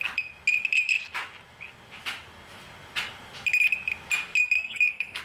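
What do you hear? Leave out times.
Budgerigar imitating a ringing bell.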